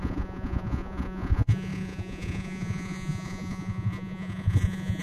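A 2006 LBZ Duramax 6.6 L turbodiesel V8 running as the lifted pickup rolls slowly along, a steady low diesel rumble with a high turbo whistle that slowly falls in pitch. The sound cuts out for an instant about one and a half seconds in.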